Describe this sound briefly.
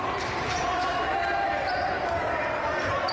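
Gymnasium game sound: indistinct spectator and bench chatter over a basketball bouncing on a hardwood court, with knocks and short squeaks from play on the floor.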